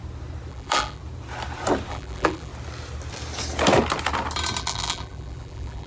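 Plastic squeeze bottle of chocolate syrup being squeezed over a glass of milk: a sharp click about half a second in, then several softer noises, the biggest about three and a half seconds in.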